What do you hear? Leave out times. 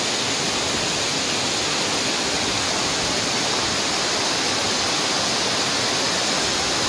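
Steady rushing of flowing water, like a stream running over rocks, continuing without a break.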